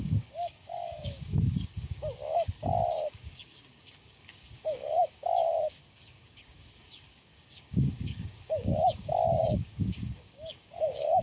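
Spotted dove cooing in short phrases of two or three notes, each note swinging up briefly then holding, several phrases in a row. A low rumbling noise comes and goes between and under the coos, heaviest in the second half.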